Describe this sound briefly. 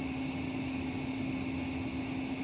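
A diesel engine running at a constant speed, giving a steady drone with a strong unchanging hum that does not rise or fall.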